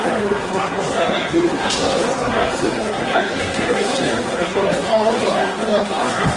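Chatter of several people talking at once, with a couple of short knocks, one about two seconds in and one near the end.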